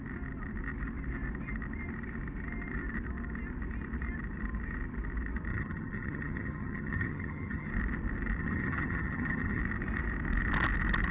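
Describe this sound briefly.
Wind rushing over the microphone of a camera mounted on a moving bicycle, with road rumble and a steady high whine.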